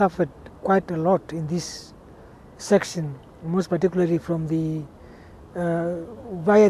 Zoo-Park, Windhoek, Namibia - The genocide...
Joe Murangi, a Herero, tells me about the 1904 war and genocide on the Herero people by the German colonial forces….
Joe Murangi is a traveler, an ex-boxer, aspiring writer and founder of 'Volunteers Association Namibia'.